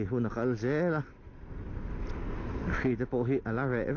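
A person talking over the steady running noise of a motorcycle on the move, with wind noise; the talk pauses for about two seconds in the middle, leaving only the motorcycle and wind noise.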